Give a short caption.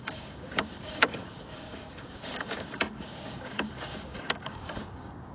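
Sewer inspection camera's push cable being fed by hand down a roof vent.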